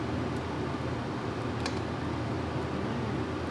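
Steady rushing noise of fried rice cooking in a steel wok over a gas burner, with one light clink about two seconds in.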